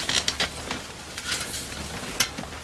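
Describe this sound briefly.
Rustling and shuffling of a blanket and bedding as a man gets up and moves about.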